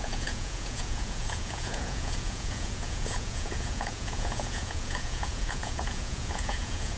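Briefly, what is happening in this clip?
Hand-packing a trading card for mailing: scattered scratching, rubbing and small ticks of paper and card being handled, over a steady low hum.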